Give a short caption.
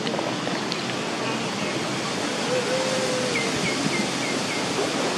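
Steady outdoor hiss of open-air ambience around a water buffalo feeding with its head under water.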